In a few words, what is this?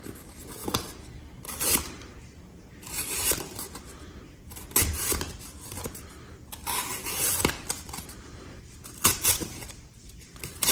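knife cutting cardboard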